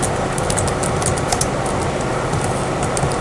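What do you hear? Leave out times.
Irregular light clicks of laptop keyboard keys being typed, over a steady low hum and hiss.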